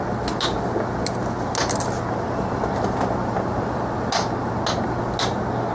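A handful of sharp, irregularly spaced clicks, five in all, over a steady low hum of room noise.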